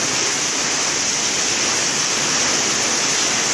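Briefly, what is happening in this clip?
Steady rain, an even hiss that holds without a break.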